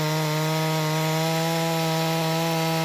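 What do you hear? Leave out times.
Clone chainsaw with a 36-inch bar and full-chisel chain running at full throttle, cutting steadily through a green hardwood log under load.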